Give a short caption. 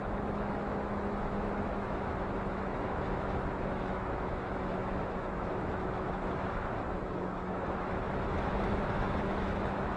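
Motor and propeller of a small FPV flying wing in flight, heard through its onboard action camera: a steady whine mixed with heavy wind rush.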